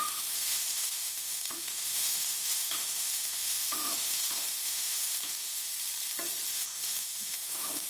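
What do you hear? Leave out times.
Sliced onion sizzling in hot oil in a frying pan, with a metal spoon stirring and scraping repeatedly against the pan.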